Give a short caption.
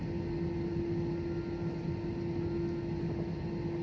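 Jet airliner cabin noise over the wing as the plane rolls along the runway after landing: a steady engine drone with a constant hum and low rumble.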